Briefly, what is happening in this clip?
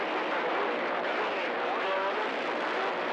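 CB radio receiver playing a crowded channel: several distant stations talking over one another, garbled and hard to make out, with steady carrier tones mixed in. The strong, shifting signals push the signal meter up to about S9.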